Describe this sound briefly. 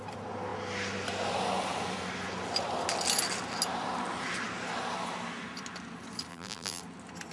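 Sharp clicks and knocks of plastic irrigation fittings being handled and snapped together on a riser.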